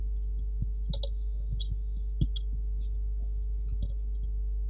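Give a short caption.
Lull in a lecture hall.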